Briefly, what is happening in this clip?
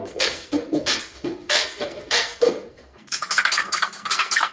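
Toy blaster firing repeatedly at a stack of paper cups.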